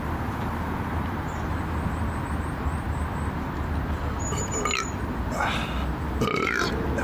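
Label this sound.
human voice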